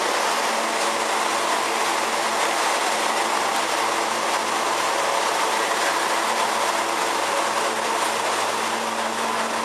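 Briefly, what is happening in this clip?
R160A/B subway train in a station: its equipment hums steadily and the wheels clatter over the rails, with some wheel squeal.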